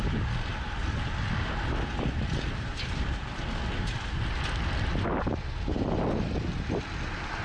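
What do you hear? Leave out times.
Wind buffeting the microphone while riding a fixed-gear bicycle: a steady low rumble with a few sharp knocks and rattles now and then.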